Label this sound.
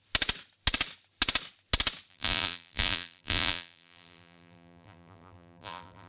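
machine gun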